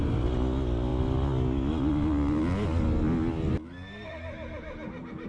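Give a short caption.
Motocross bike engine revving hard, its pitch climbing and falling again and again through acceleration and gear changes.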